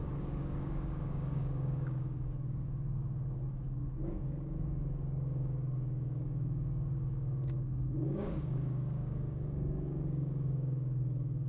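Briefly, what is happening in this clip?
Ford Mustang GT's Coyote 5.0 V8 on a burble tune, straight-piped through long-tube headers, an X-pipe and no mufflers, heard from inside the cabin while driving.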